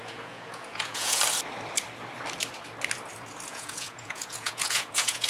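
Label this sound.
plastic packaging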